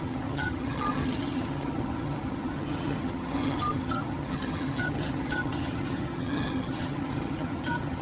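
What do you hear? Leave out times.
Samsung Galaxy A50 dialer keypad tones: short two-tone touch-tone beeps, about eight of them at uneven intervals, as a hidden service code is keyed in digit by digit.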